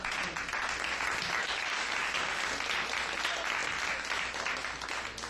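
Audience applauding, a dense, steady clapping that thins out near the end.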